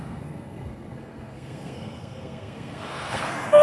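Low wind and street noise, then a rush of breath into a shofar about three seconds in, and the horn starting a loud, steady, single-pitched blast with overtones near the end.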